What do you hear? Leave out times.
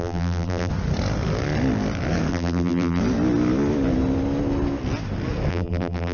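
Motocross bike engine revving hard and easing off again and again, its pitch rising and falling with each throttle change as the bike races the track. Heard from a helmet-mounted camera on the rider's own bike.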